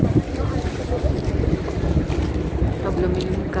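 Wind rumbling steadily on the microphone, with brief voices near the end.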